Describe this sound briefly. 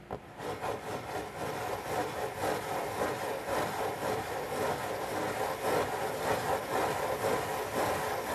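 Fingernails scratching in circles on the corrugated cardboard lid of a Pizza Hut pizza box, close to the microphone.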